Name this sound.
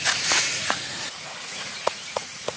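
handling noise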